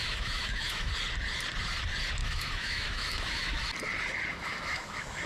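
Shimano Sienna 3000 spinning reel being cranked to retrieve line after a cast: a steady whirr with an even, rhythmic pulse from the turning handle and gears, fading just before the end, with wind rumbling on the microphone.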